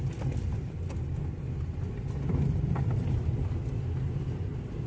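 Mitsubishi Colt driven slowly over a rough dirt track, heard from inside the cabin: a steady low rumble from the engine and tyres, with a few light clicks and knocks.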